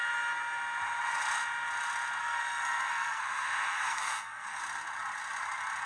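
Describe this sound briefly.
Sound decoder of a Trix N-scale BR 210 model locomotive playing its engine running sound through the model's tiny built-in speaker.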